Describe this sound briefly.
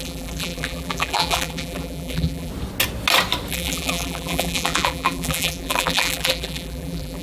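Hands handling a battery-operated toy monkey and its base.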